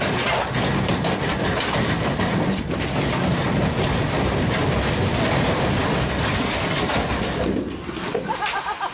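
Large boulders sliding out of a tipped dump truck bed and crashing down onto the ground and onto each other: a long, dense crash full of knocks, which dies away about seven and a half seconds in.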